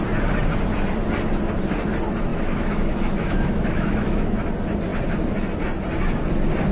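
Intercity bus on the move, heard from inside near the driver: a steady low engine drone with road noise.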